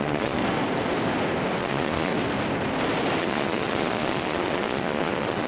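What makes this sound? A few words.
wind noise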